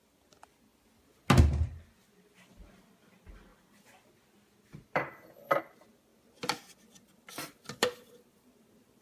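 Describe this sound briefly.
Kitchenware being handled on a counter: a string of separate knocks and clinks of a plastic juice jug and ceramic mugs.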